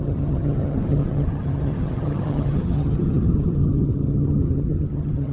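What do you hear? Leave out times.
Wind buffeting the microphone of a camera on a moving bicycle: a steady, loud, low rumble.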